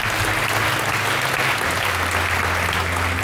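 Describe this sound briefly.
Audience applauding throughout.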